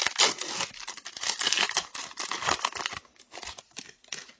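Foil booster-pack wrapper being torn open and crinkled, a dense rustle for about three seconds. Lighter clicks and rustles follow as the cards are slid out and handled.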